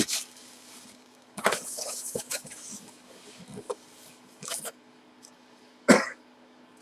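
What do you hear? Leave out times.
Plastic bubble wrap rustling and crinkling in irregular bursts as it is handled and pulled off a wrapped item.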